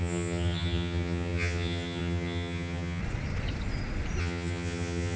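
Shallow rocky stream splashing over small cascades in a steady rush, with birds chirping short, high whistled notes over the water.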